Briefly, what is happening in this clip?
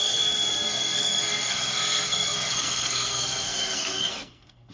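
Power drill with a 3/16-inch bit drilling a hole.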